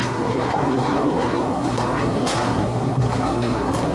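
Cardboard box being opened by hand: a few faint, scattered scrapes and taps of the flaps, over a steady low hum.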